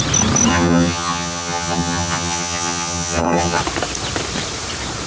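A single short animal call about three and a half seconds in, falling steeply in pitch, over faint savanna ambience.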